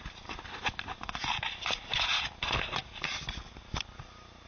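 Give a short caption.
Irregular clicks and knocks from a helmet-mounted camera rattling in its sealed underwater housing, with street sound almost shut out.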